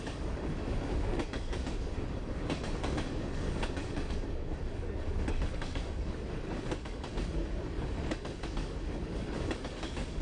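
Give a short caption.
Freight train of tank cars, boxcars and covered hoppers rolling past at close range: a steady, loud rumble with the wheels clicking over the rail joints.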